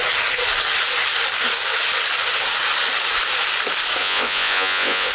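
Ground coriander, cumin and fennel paste sizzling in hot mustard oil with fried onions in a metal wok, stirred with a spatula. A few spatula knocks against the pan come about three and a half to four and a half seconds in.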